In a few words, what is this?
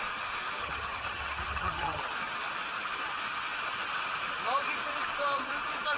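waterslide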